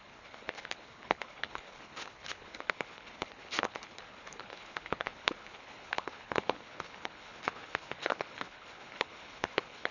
Berlin: Vermessungspunkt Friedel- / Pflügerstraße - Klangvermessung Kreuzkölln ::: 19.09.2012 ::: 02:18
Berlin, Germany, 19 September 2012, ~02:00